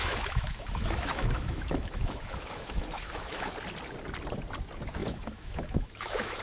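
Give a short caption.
Water splashing and sloshing around a kayak in irregular bursts, with a low wind rumble on the microphone.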